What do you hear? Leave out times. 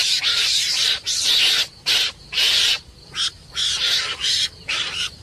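Recorded mongoose calls, the Hawaiian (small Indian) mongoose call used to lure mongooses to a trap.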